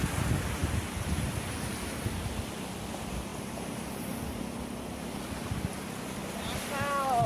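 Small waves washing onto a sandy beach, with wind rumbling on the microphone. About six and a half seconds in, a short pitched cry, perhaps a voice, falls in pitch for about half a second.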